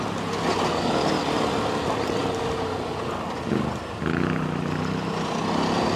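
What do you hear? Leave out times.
Ducati motorcycle engine running under way, its pitch rising and falling with the throttle.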